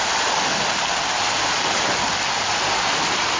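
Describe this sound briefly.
Garden water fountain running: fan jet nozzles and a tall vertical jet spraying and splashing into the basin, a steady rushing hiss of falling water.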